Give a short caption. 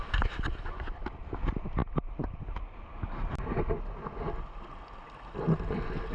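Creek water flowing and gurgling, under a steady low rumble and scattered short knocks.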